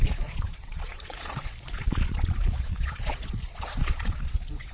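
Shallow water splashing and trickling in short irregular bursts as a cast net is handled and pulled through it, over a low rumble.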